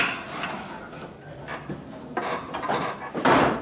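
Wooden upright pedal loom being worked by hand: a knock near the start, then soft sliding and rubbing of wood and yarn as the beater and shuttle are handled, swelling briefly near the end.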